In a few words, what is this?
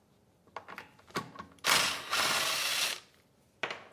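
cordless drill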